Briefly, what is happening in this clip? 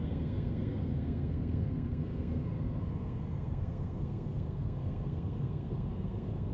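Steady road noise inside a car cruising at motorway speed: a constant low rumble of tyres, engine and wind heard from the cabin.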